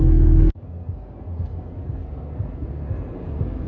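City bus interior drone, a loud low engine hum with steady tones, cutting off abruptly under a second in. It gives way to a much quieter, even low rumble of city street background.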